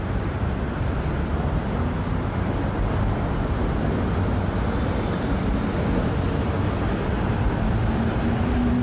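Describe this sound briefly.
Steady road traffic on the Queensboro Bridge.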